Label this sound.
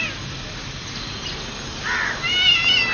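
kitten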